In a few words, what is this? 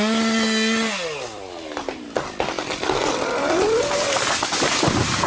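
chainsaw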